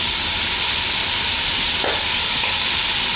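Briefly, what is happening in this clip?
Chicken searing in olive oil in a pan, a steady sizzle.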